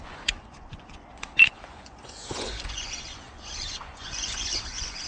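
Spinning reel being cranked to wind in a small hooked fish on a bent rod. A sharp click comes about one and a half seconds in, and a steady hiss joins from about two and a half seconds in.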